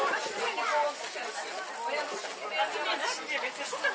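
Chatter of several people talking at once, their voices overlapping and indistinct, just after a sung chord has ended.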